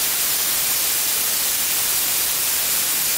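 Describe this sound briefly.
Loud, steady static hiss, strongest in the high end, with no other sound in it. It is the noise of a corrupted file rather than any real sound.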